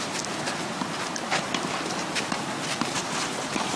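A few sharp, faint knocks at irregular intervals over a low hiss: tennis balls being struck or bouncing on a clay court.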